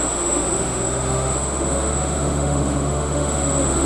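Light cargo truck's diesel engine droning steadily under load as it climbs a steep hairpin, with a steady high-pitched whine throughout.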